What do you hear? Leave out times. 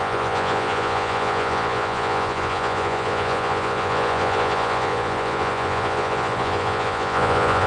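A three-cylinder two-stroke Yamaha 30 outboard engine is started.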